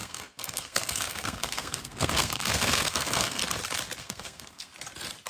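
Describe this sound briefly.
Ceramic plate clinking and scraping as rice and fish are eaten by hand, in scattered sharp clicks.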